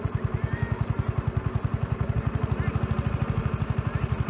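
Small single-cylinder engine chugging at a steady speed, with an even beat of about nine to ten firing pulses a second.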